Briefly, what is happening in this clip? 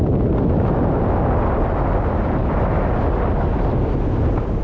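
Wind buffeting the camera's microphone: a loud, steady rumble.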